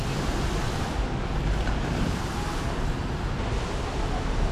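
Wind rumbling on the microphone over a steady outdoor hiss.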